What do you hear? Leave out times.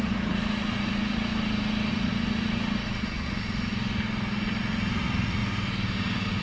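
ATV engine running at a steady trail-riding pace, its pitch holding fairly even with only small rises and dips.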